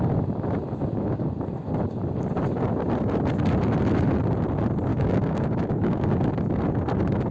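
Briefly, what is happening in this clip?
Running noise of an express train's passenger coach heard from its open doorway: a steady rush of wheels on rails and air, with rapid clattering clicks over the track in the first part.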